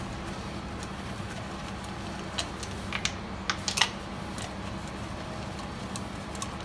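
A handful of light clicks and taps, bunched from about two to three and a half seconds in, as the metal hose fitting of a compression tester is handled and threaded into a spark plug hole, over a steady low hum.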